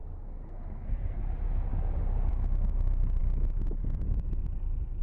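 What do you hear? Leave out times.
A car passing close by at low speed.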